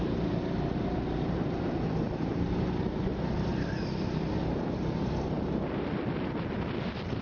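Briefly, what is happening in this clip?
Go-kart motor running hard during a race lap, its pitch slowly rising and falling as the kart accelerates out of corners and eases off into them.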